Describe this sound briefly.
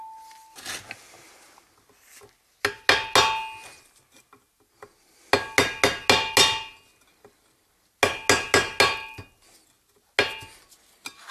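Metal pick and screwdriver scraping and clicking against the metal dust cover of a driveshaft centre-bearing joint.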